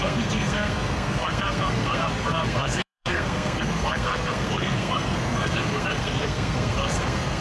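A man speaking at length into a cluster of microphones, over a steady low rumble. The audio drops out completely for a moment about three seconds in.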